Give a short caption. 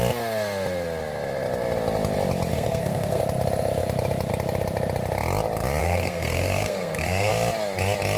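Stihl MS 382 two-stroke chainsaw running at high revs and sawing into a tree trunk.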